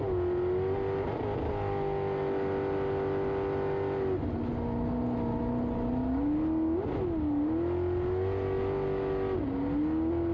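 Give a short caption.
Racing jet boat's engine running hard at high revs.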